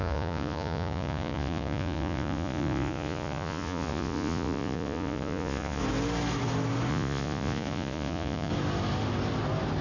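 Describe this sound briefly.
A field of dirt late model race cars running laps on a dirt oval, their V8 engines loud and continuous, revving up and down in pitch as the cars go around.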